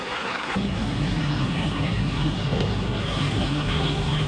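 A steady low engine-like hum with overtones starts abruptly about a second in, after a higher, thinner whine. Short bird chirps run over it.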